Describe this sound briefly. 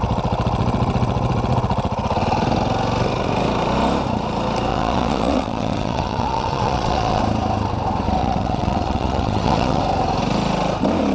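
Dirt bike engine running as the bike is ridden along a trail, its note rising and falling with the throttle. Its loudness dips briefly a few times.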